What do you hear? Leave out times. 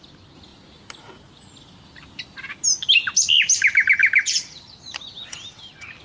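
A songbird singing.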